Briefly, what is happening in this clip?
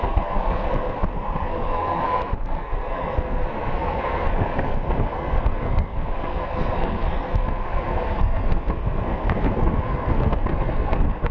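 Train running steadily at speed, heard from inside the carriage: a constant rumble of wheels on the rails, full of quick irregular clicks and rattles.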